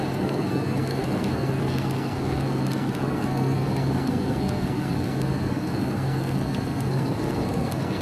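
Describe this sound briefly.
Steady drone of heavy diesel fire apparatus engines running their pumps, with the noise of master streams of water spraying.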